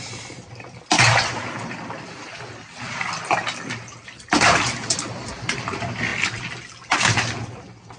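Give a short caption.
Ice chunks and water sloshing and churning in a chest-freezer ice bath as it is stirred by hand, with a few sharp knocks of ice being struck.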